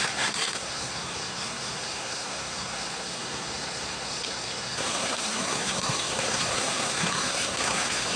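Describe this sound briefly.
Insects chirping steadily.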